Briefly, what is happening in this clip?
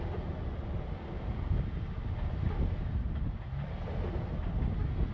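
4x4 vehicle driving on a dirt trail: a steady low rumble, with wind buffeting the microphone.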